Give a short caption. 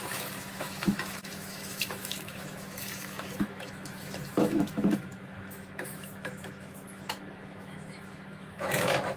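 Wooden spoon stirring chicken curry in an aluminium pot, with scattered knocks and clicks against the pot.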